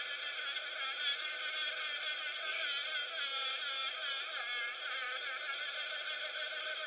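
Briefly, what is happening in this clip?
Black-and-yellow mud dauber (Sceliphron caementarium) buzzing while perched at the opening of a mud nest cell.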